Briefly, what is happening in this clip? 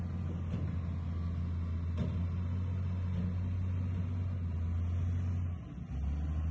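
Bulldozer's heavy diesel engine running loud and steady, its low hum dipping briefly several times.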